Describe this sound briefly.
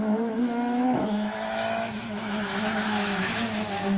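Skoda Fabia S2000 rally cars' naturally aspirated 2.0-litre four-cylinder engines driven flat out on tarmac stages, revs climbing and dropping through quick gear changes and lifts into corners, with some tyre squeal. Several passes are cut together, so the sound jumps abruptly a few times.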